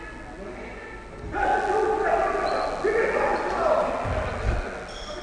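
A basketball coach's raised voice shouting at her players across the court, angry with them, for a few seconds starting about a second in.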